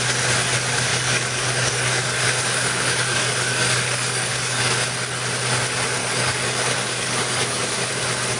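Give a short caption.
Stripe Hog line-removal truck at work: its ultra-high-pressure water-blasting head stripping road paint, a loud, steady hiss over the drone of the truck's engine, pump and vacuum recovery.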